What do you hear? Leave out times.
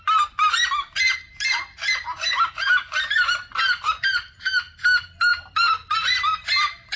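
Red-legged seriemas calling.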